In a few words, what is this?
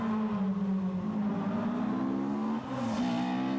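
rally car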